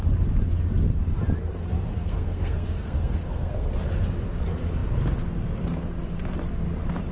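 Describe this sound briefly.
Wind buffeting a handheld camera's microphone, a dense low rumble with a steady low hum beneath it.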